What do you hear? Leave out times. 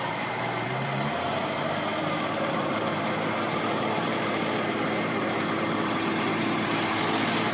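Jeep engine working under load during a tow-strap recovery in snow.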